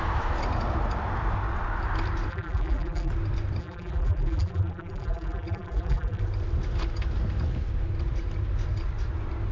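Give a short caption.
Road traffic heard from a moving bicycle.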